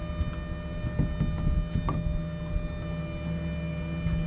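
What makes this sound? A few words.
hum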